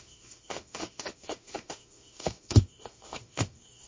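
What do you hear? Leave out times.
Tarot cards being handled and shuffled by hand, a run of light card clicks and flicks.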